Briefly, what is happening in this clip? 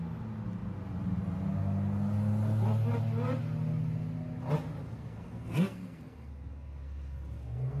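Several Ferrari sports cars driving past in a line, their engines revving and accelerating.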